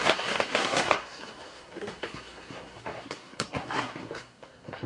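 A large iridescent plastic drawstring bag crinkling and rustling as a box is pulled out of it. The rustle is loudest in the first second, then thins to scattered crackles.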